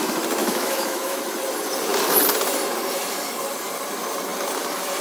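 Double-stack intermodal freight train's well cars rolling past, a steady rumble and rattle of steel wheels on rail, with a faint steady squeal from the wheels.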